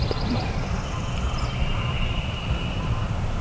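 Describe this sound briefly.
Spring woodland ambience.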